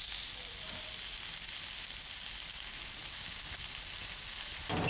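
Grease and meat sizzling on a ridged grill pan over a portable gas stove, a steady high hiss. About four and a half seconds in it swells suddenly into a louder, fuller sizzle.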